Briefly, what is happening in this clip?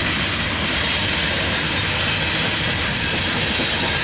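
Loaded coal hopper cars of a CSX freight train rolling past at a steady speed: a continuous heavy rumble and clatter of steel wheels on the rails.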